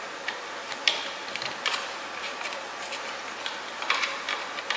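Scattered light clicks and ticks of hand work on a 3D printer's heated bed: a Phillips screwdriver turning a bed-levelling corner screw and the print head moved by hand, with about four sharper clicks among fainter ticks.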